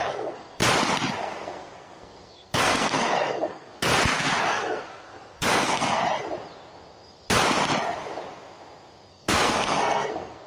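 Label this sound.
pistol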